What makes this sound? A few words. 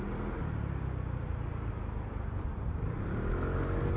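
scooter engine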